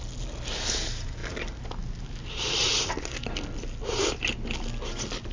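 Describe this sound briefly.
Close-miked mukbang eating: biting into and chewing a stacked burger with a crispy fried, breaded layer, with many sharp crunches and wet chewing.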